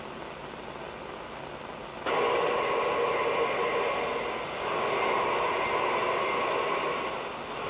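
Shortwave receiver on CB channel 6 (27.025 MHz AM) hissing with static. About two seconds in, a skip station's carrier keys up over it as a steady drone with held tones, fades a little midway, and drops out suddenly at the end.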